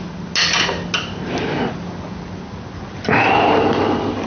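Metal clinks and a clatter as a log splitter's metal cover plate is set back onto its hydraulic valve housing, with a few smaller clicks after it, then a short scrape about three seconds in.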